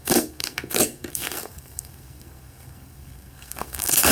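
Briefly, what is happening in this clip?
Pink slime with clay mixed in being kneaded and squeezed by hand.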